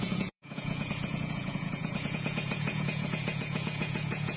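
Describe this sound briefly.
Yamaha RX-King two-stroke single-cylinder engine running through aftermarket YKJ racing exhausts. A rev falls back to a steady idle.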